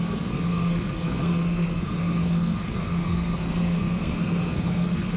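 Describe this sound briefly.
Electric motor and propeller of a radio-control model plane, recorded by the onboard camera in flight: a steady drone with a rush of air.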